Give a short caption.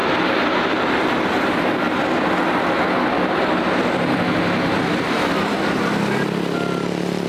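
Jet engines of a Boeing 737 airliner on the runway: a steady, loud roar.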